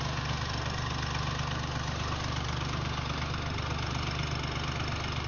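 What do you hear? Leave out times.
Motor of a small brick-making machine running with a steady, even drone.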